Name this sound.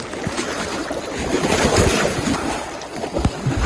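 river water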